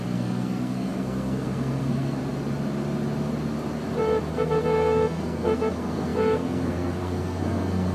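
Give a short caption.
Car engine heard from inside the cabin, its pitch climbing steadily as the car accelerates.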